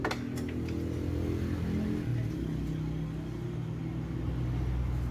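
A vehicle engine running, its pitch shifting up and down a few times, with a sharp click just after the start.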